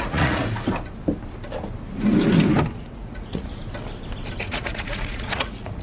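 Handling noises: light knocks and clicks, with a louder scraping rustle lasting about a second, starting about one and a half seconds in.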